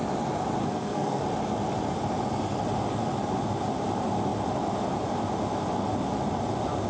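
Cabin noise of a small high-wing propeller plane rolling down the runway after landing: a steady engine and propeller drone mixed with wind and rolling noise.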